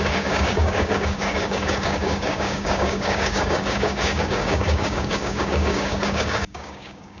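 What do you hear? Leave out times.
Soft detailing brush scrubbing soapy foam over car paint and badge lettering: a continuous, irregular bristly rubbing over a steady low hum.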